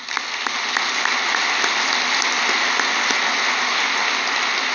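Audience applauding. It starts as a few scattered claps and quickly fills into steady applause.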